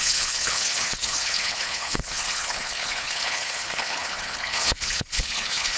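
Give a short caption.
Paneer cubes dropped into hot refined oil in a kadai.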